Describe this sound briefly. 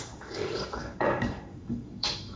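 Close-up mouth sounds of eating chicken feet pickled with lemongrass and kumquat: wet chewing, sucking and an irregular scatter of sharp lip smacks and clicks.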